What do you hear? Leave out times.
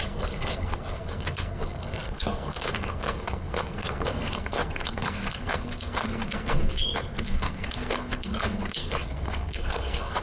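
Close-miked eating by hand: chewing and crunching raw cucumber and onion salad with curry and rice, with many small mouth clicks and fingers picking food off the plate.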